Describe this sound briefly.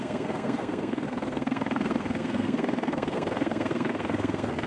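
MV-22B Osprey tiltrotor hovering overhead, its proprotors and engines making a loud, steady deep rotor noise.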